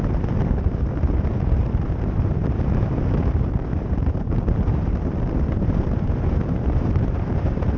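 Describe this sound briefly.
Motorcycle riding at speed: a loud, steady rush of wind on the microphone, mixed with road and engine noise.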